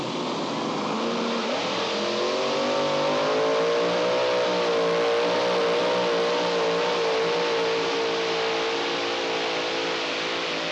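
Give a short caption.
Modified pulling tractor's engines running hard under load as it pulls the sled.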